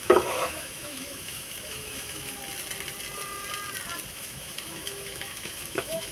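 A wooden spoon scoops grainy semolina halva into a ceramic bowl and presses it down, making a faint scraping. The spoon knocks sharply against the bowl just under half a second in, and more lightly near the end.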